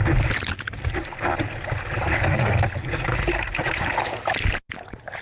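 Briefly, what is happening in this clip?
Wind buffeting the microphone of a board-mounted action camera over the rush and spray of breaking whitewater as a surfer rides waves.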